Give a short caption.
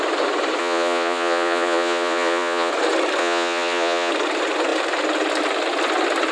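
Mahindra tractor's diesel engine chugging steadily as it hauls a fully loaded trolley through mud.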